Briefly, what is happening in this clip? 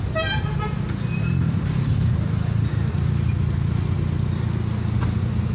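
City bus engine running close by, a steady low rumble.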